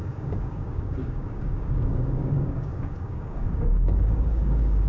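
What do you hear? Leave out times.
Inside the cabin of a Toyota Corolla hybrid hatch.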